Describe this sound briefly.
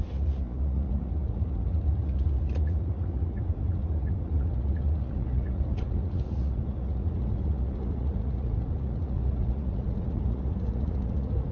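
Car driving at road speed: steady low rumble of tyres on the road and the engine.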